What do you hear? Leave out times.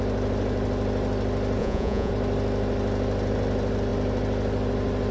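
Doosan 30 kVA diesel generator set running steadily, a constant low engine drone with no change in speed.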